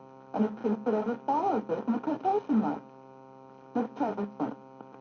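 A man's voice from an old film soundtrack, played back as low-fidelity mono audio by a TRS-80 Model I, speaking in two stretches with a pause a little before the middle. A steady electrical hum runs underneath.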